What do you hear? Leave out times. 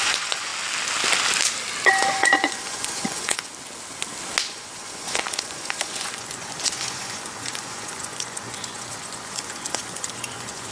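Lamb and onions sizzling in a terracotta tagine over a campfire while a wooden spoon stirs them, with sharp knocks and clicks.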